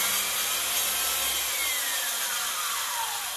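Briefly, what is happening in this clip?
Handheld power saw ripping a strip off a cẩm xe hardwood board lengthwise, loud and steady.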